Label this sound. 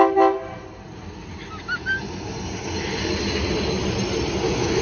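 train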